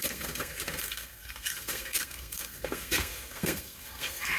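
Banana leaves crackling and rustling as hands fold and press them around a chicken on a metal tray: a string of short, sharp crackles at irregular intervals.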